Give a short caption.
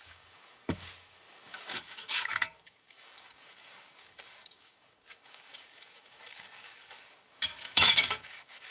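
Dishes washed by hand at a small sink: a sponge scrubbing a metal plate with irregular scrapes and clatters.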